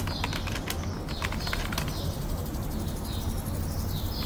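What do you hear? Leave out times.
Computer keyboard typing, a continuous patter of key clicks, with birds chirping in short repeated calls over a steady low hum.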